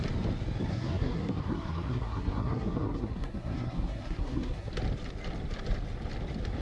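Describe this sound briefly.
Motorcycle engine running at steady, low revs while the bike rides a rough gravel track.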